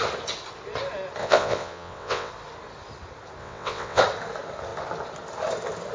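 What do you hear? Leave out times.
Skateboard on a stone-tiled patio: wheels rolling.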